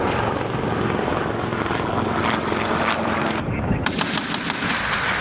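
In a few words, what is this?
cannon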